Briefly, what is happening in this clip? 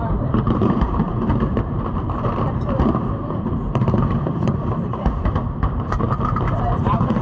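Aerial fireworks going off in a continuous barrage of bangs and crackles over the chatter of a large crowd.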